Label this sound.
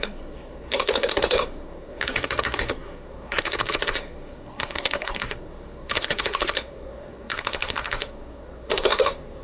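mechanical keyboard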